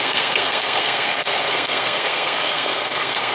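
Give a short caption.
Meat sauce sizzling and bubbling in a ceramic skillet while a wooden spoon stirs it, scraping and knocking against the pan in irregular clicks.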